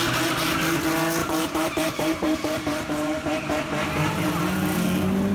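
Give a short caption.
Race car engines revving hard on a street circuit, the pitch rising and falling as they work through the gears.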